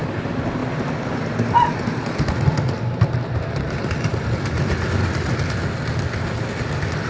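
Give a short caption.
Model train running on its track.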